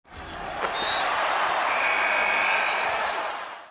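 Basketball game sound: a steady wash of arena crowd noise that fades in and back out, with a sharp knock, like a ball bounce, about a second in and a few short high squeaks.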